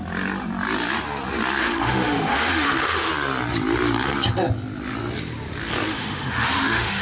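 Motocross dirt bike engines revving hard, their pitch rising and falling again and again as the riders throttle up and back off over the dirt track's jumps. At times more than one bike is heard at once.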